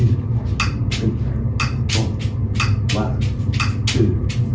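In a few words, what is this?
metronome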